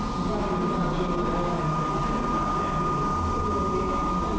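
Airbrush spraying: a steady hiss of compressed air through the nozzle, with a steady high whine running through it.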